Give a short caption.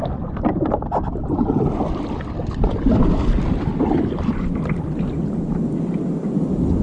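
Water slapping and gear knocking on a fishing kayak at sea.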